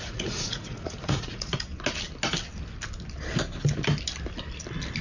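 Spoon and fork clinking and scraping on plates during a meal: a scattered run of light clicks and knocks, with eating sounds.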